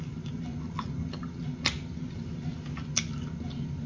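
A person chewing a mouthful of butter-dipped pizza crust, with sharp wet mouth clicks about a second in, near two seconds and just past three seconds, over a steady low hum.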